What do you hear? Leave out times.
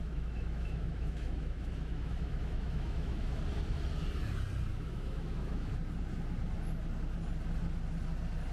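Steady low rumble of motor vehicle engines in street traffic, with faint voices mixed in.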